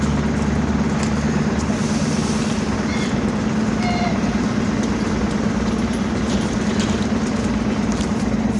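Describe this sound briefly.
A steady low hum over constant outdoor background noise, with a few faint clicks; no train passes close by.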